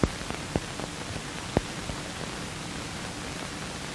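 Steady hiss with a few scattered clicks and pops: the surface noise of an old optical film soundtrack.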